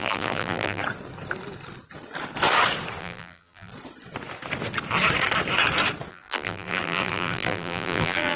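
Baitcasting reel's spool whirring as line pays out on a cast, near the end, its whine falling in pitch as the spool slows. Before it come soft clicks and rustles of handling the rod and reel, with one sharper tick about two and a half seconds in.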